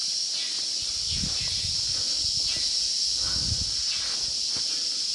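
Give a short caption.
Steady high-pitched drone of tropical rainforest insects.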